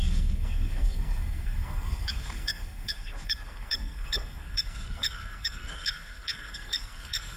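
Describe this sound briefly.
A flock of guinea fowl calling.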